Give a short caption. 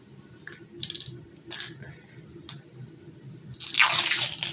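Craft materials being handled on a worktable: scattered small clicks and taps.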